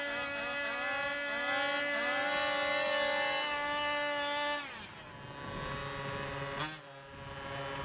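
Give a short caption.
Small gasoline engines of 1/5-scale RC dragsters running.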